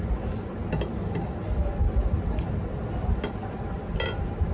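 Eating with the hands from stainless steel plates: scattered light clicks of fingers scraping and mixing rice against the steel, with one louder, briefly ringing metallic clink about four seconds in.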